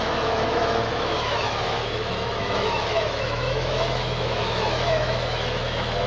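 Jeep Grand Cherokee engine running at low speed as the SUV crawls over trail boulders, its pitch rising and falling slightly with the throttle. A single light click near the end.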